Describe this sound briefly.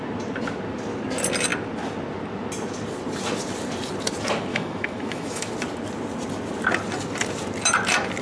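Light metallic clinks and clicks of a socket wrench and steel bolts as a flywheel holding tool is bolted on.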